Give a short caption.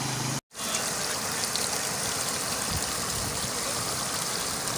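Muddy floodwater rushing steadily over flooded ground and around grass clumps.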